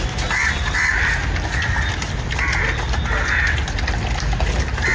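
Crows cawing: about half a dozen short, harsh caws at irregular intervals over a low steady background rumble.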